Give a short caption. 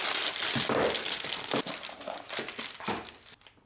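Unpacking a cardboard kit box: plastic bags and wrapping crinkling and rustling as they are pulled out, with cardboard flaps scraping and a few light taps.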